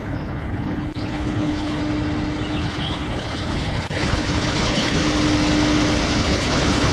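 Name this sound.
wind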